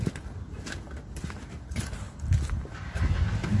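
Footsteps on a concrete driveway, irregular steps with light knocks and phone-handling noise as someone walks around a trailer.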